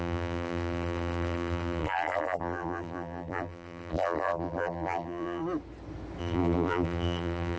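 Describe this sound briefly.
A dog barking in short single barks and yips, about eight of them spread out with long gaps between.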